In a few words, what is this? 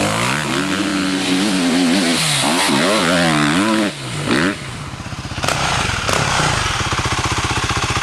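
motorcycle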